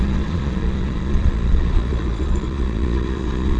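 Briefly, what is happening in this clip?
Yamaha FZ6 Fazer's inline-four engine running on the move at moderate, fairly steady revs over a steady low rush.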